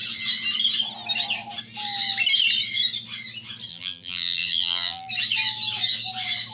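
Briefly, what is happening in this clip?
A flock of small aviary finches, including zebra finches, chattering constantly. Short, nasal, beeping calls break out in clusters several times over it. A faint steady low hum runs underneath.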